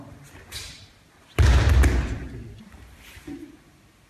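A body landing on the tatami mats in a breakfall: one loud thud with a slap, about one and a half seconds in, dying away over about a second in the hall.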